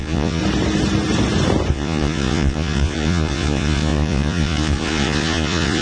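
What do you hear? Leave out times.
A bus's engine running steadily under load, heard through an open window with wind buffeting the microphone, and several short thumps along the way.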